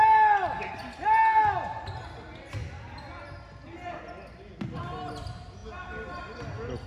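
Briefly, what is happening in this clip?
Basketball game on a hardwood gym court: the ball bouncing and players' voices.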